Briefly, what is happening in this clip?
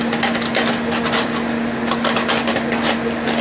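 Scissors snipping through a folded sheet of paper: a run of short, irregular snips and clicks of the blades as a heart shape is cut, over a steady faint low hum.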